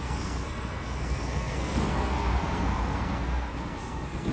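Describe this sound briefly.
A high-reach demolition excavator's diesel engine running while its jaw crushes a concrete building, with a few crunches of breaking and falling concrete, mixed with passing road traffic.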